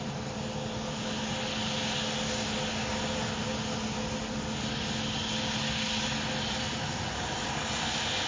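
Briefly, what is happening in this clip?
Sukhoi Superjet 100 jet airliner rolling along the runway, its two SaM146 turbofan engines running steadily with a hum and a whine.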